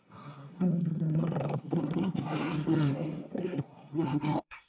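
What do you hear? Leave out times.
Recorded lion roar played by an augmented-reality 3D lion on a phone.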